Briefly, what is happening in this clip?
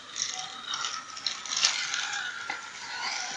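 Battery-powered light-up toy car running along a flexible ridged plastic track, its small motor and wheels making a rattling buzz with scattered clicks that grows louder and quieter as the car moves.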